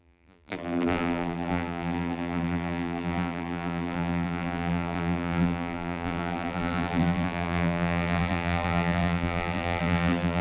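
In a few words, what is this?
blender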